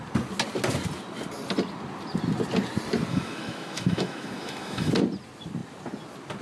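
A white fibreglass hatch lid on a boat deck being lifted and let down, with handling knocks and clicks and one sharp thud about four and a half seconds in as the lid shuts.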